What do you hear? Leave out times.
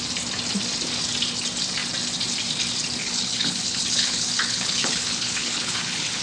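Chicken frying in hot oil in a wok, a steady sizzle with a few faint ticks and taps.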